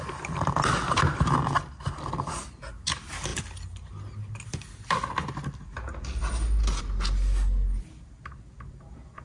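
Hard plastic toy playset pieces clicking, knocking and scraping as they are fitted onto the base. A low rumble lasts about two seconds near the middle, followed by a few faint ticks.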